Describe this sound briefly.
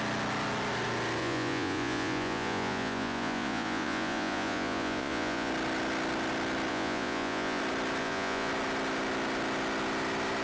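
Detroit Diesel 318 two-stroke V8 of a Ford WT9000 truck running loud and steady at idle.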